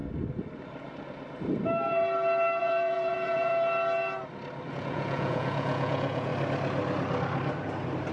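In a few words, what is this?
diesel locomotive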